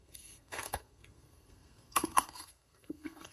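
Foil-wrapped burrito being handled at the table: a short crinkle of the foil about a second in, then a cluster of sharp crackling clicks just after two seconds, the loudest part, and a few soft knocks after it.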